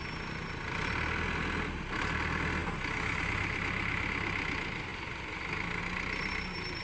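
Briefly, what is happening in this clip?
JCB 3D backhoe loader's diesel engine running, its revs rising and falling several times as it works and drives.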